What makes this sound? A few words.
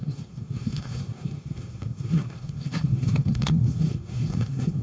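digging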